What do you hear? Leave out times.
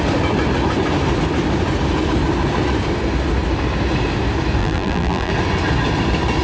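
Norfolk Southern freight cars (boxcars and covered hoppers) rolling past: a steady, unbroken noise of steel wheels running on the rails.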